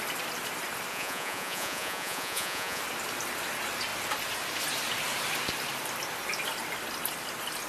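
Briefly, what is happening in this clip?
Heavy rain falling steadily: an even hiss with scattered sharper ticks of drops striking close by.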